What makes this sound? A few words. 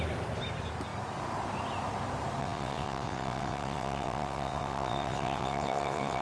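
engine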